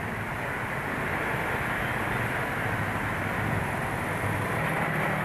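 Honda CS1 motorcycle's small single-cylinder engine running at low speed in slow, dense traffic, with the noise of surrounding scooters and cars. About four and a half seconds in, the engine and road noise grow louder as it speeds up.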